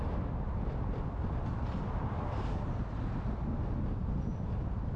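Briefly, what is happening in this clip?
Road traffic noise.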